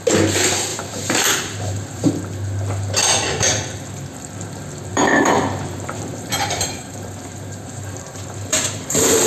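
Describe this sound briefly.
A few light clinks and knocks of pots and utensils.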